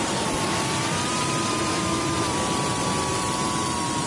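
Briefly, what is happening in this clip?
IH3 Pro FPV quadcopter's brushless motors and propellers whining over rushing air, picked up by the onboard camera's microphone.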